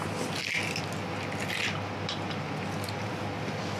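A spatula folding thick peanut butter cookie dough in a stainless-steel mixing bowl: a few short squelching scrapes, the loudest less than a second in and another near the middle, with light ticks of the spatula on the bowl.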